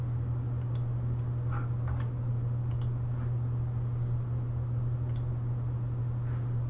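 Three sharp computer mouse clicks, about two seconds apart, over a steady low electrical hum on the recording.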